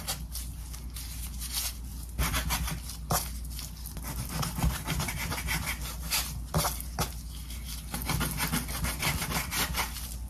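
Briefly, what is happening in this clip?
Kitchen preparation sounds.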